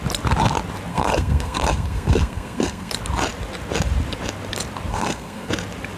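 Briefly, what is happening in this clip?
Dry, full-roasted nkumt clay lumps bitten and chewed right at a handheld clip-on microphone: an irregular run of sharp crunches and crackles over a low chewing rumble.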